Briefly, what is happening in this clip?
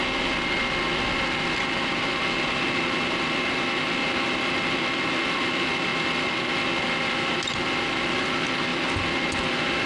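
Electric fan running with a steady whirring hum made of several fixed tones. A few light clicks and two dull knocks come from wires and tools being handled.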